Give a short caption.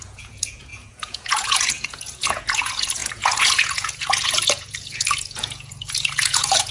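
Water dripping and splashing from cupped hands into a small plastic tub as a newborn monkey is rinsed, in irregular short bursts over a steady low hum.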